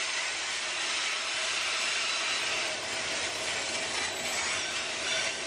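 Freight train grain hopper cars rolling past, a steady grinding rush of steel wheels on the rails.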